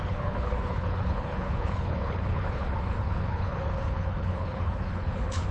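Wind buffeting the camera microphone: a steady, fluttering low rumble, with a brief click about five and a half seconds in.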